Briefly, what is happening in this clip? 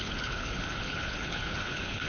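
Chain pickerel fillets frying in oil in a skillet: a steady sizzle with an occasional small pop.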